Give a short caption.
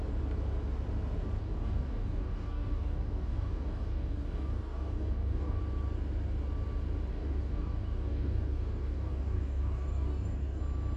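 Heavy diesel engines of an asphalt paver, a dump truck and a passing road roller running with a steady low rumble.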